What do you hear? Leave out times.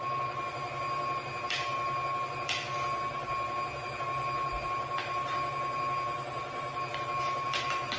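Kitchen knife cutting through green beans onto a cutting board: about six short, sharp taps, spaced unevenly, over a steady background hum.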